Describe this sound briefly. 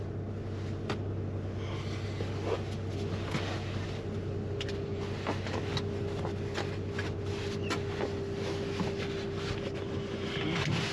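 Knocks, thuds and clatter of things being moved and put away inside a minivan, over a steady low hum.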